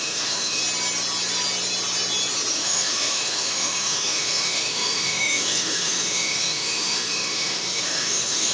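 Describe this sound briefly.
CNC wire EDM machine cutting a metal block: a steady hiss of dielectric water spraying from the wire-guide nozzle, over a low steady hum.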